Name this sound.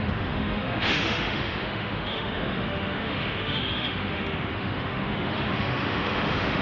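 traffic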